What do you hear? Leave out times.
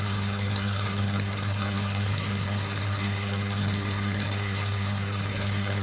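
Cine film projector running: a steady motor hum with a few sharp clicks scattered through it.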